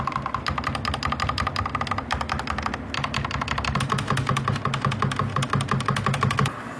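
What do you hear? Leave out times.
Typing on an Akko Tokidoki 5108S full-size mechanical keyboard with stock stabilizers.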